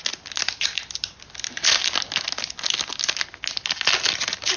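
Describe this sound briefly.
Foil wrapper of an Upper Deck hockey card pack being torn open and crinkled by hand: a run of sharp crackles.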